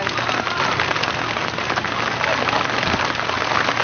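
Steady patter of rain, mixed with the murmur of an outdoor crowd.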